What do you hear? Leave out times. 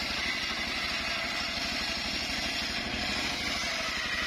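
Homemade circular sawmill running, its blade cutting through timber over the steady drone of its drive motor. The cutting noise changes in pitch and texture a few times as the blade works through the wood.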